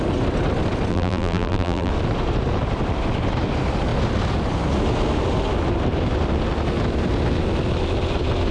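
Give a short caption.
Twin-engine ProKart racing kart at speed, heard from an onboard action camera: a loud, steady engine note that rises and falls with the throttle, mixed with wind buffeting the microphone.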